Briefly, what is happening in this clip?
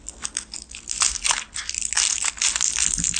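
Shiny foil wrapping and pink paper fringe on a craft stick, crinkling and rustling as fingers handle it close to the microphone, in irregular bursts with short pauses.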